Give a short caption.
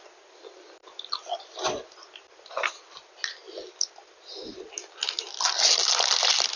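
Chewing and crunching of fries and a fried chicken fillet sandwich close to a clip-on microphone.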